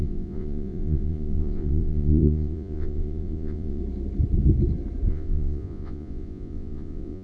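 Steady low machine rumble with a constant mid-pitched hum, and a few louder bumps about two and four seconds in.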